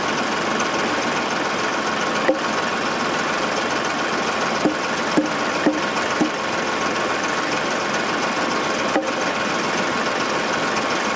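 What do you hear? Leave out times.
Tractor diesel engine idling steadily, with hammer blows on a wooden fence post and brace rail.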